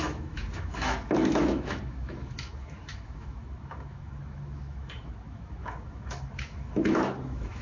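Clicks and metal clatter of a hand wrench and fittings as parts are unbolted from a bare engine's cylinder head, with three louder scraping clatters among lighter ticks.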